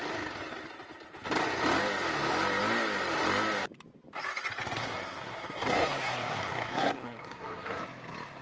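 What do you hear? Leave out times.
Two single-cylinder sport motorcycles, a Yamaha R15 V3 and a Bajaj Pulsar 220, revving their engines in repeated rising and falling blips at a drag-race start, in several cut-together takes.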